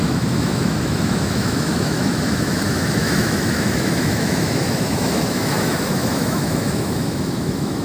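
Heavy surf breaking and washing in steadily, with wind buffeting the microphone.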